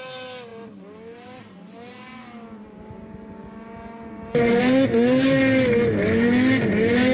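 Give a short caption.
Ski-Doo snowmobile engine running hard as the sled skims across open river water, its pitch wavering up and down.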